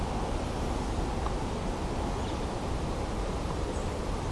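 Steady low rumble with a light hiss on an outdoor camera microphone, even throughout and with no distinct events except a faint click near the end.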